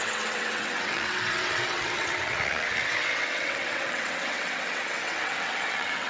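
A machine running steadily and loudly: a constant pitched hum under a broad hiss, with no change in speed.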